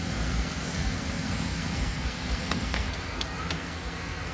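Steady low rumble and hum of a running motor, with a few light clicks about three seconds in.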